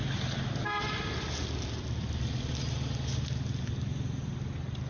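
A short single beep of a vehicle horn about a second in, with two tones sounding together, over a steady low hum.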